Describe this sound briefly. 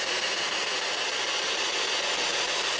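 P-SB7 spirit box sweeping through radio stations.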